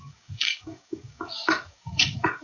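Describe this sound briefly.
Eating a white-chocolate stick with popping candy close to a headset microphone: a dozen or so sharp little clicks and crackles at irregular intervals, with soft chewing sounds under some of them.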